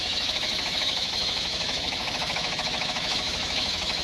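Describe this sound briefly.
Homemade motor-driven circular sawmill ripping an old mahogany log lengthwise, the blade cutting steadily through the wood with a loud high saw noise over the low hum of the drive.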